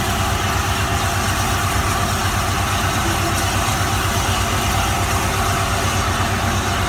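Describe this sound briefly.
LNER A4 steam locomotive 60007 Sir Nigel Gresley standing at the platform, steam hissing steadily over a low rumble.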